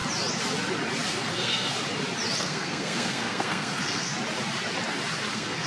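A bird's short high call, dipping and rising in pitch, repeated five times at roughly even intervals over a steady outdoor hiss.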